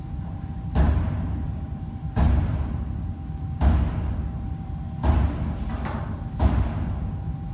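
Heavy cleaver chopping on a chopping block: six hard blows, about one every one and a half seconds, each with a short trailing echo, over a steady hum.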